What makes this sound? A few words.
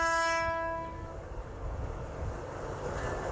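locomotive horn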